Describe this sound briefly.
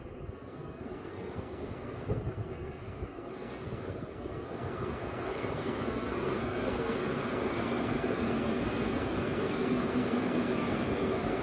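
Boeing 777 twin jet engines running at taxi power as the airliner taxis toward the listener.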